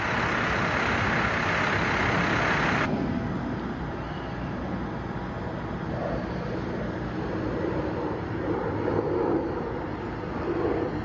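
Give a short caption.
Heavy diesel engine running steadily under an even rumble of noise.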